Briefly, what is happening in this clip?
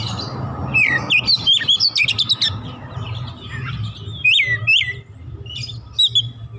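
Male Oriental magpie-robin (kacer) singing loudly in repeated bursts of varied whistled notes and fast rattling trills.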